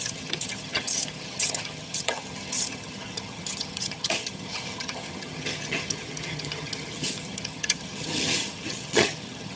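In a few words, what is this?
torque wrench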